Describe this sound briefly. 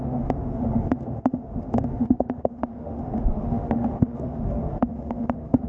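Honda Dash 125's two-stroke single-cylinder engine running steadily while riding in heavy rain.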